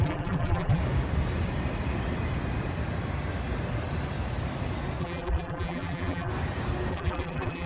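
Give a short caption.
CN freight train's autorack cars rolling past: a steady rumble of steel wheels on rail.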